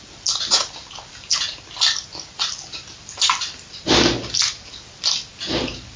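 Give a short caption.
Close-up eating sounds of a person eating rice and fish curry by hand: irregular wet chewing and lip-smacking clicks.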